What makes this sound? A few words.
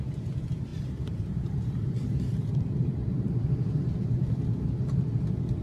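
airplane cabin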